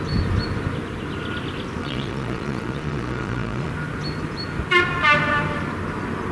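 Two short toots of a diesel locomotive's horn from an approaching train in the distance, about four and a half seconds in, over faint bird chirps and a low distant rumble.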